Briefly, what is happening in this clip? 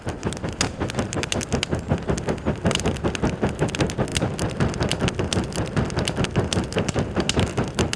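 Wood fire over coals being fanned hard with a hand fan.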